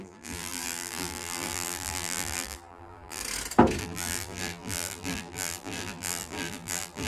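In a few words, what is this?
ratchet winch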